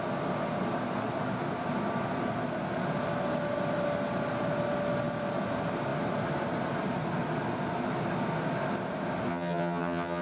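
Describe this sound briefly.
Turbocharged three-cylinder two-stroke Arctic Cat Thundercat snowmobile engine, built for 516 hp, running steadily at low speed.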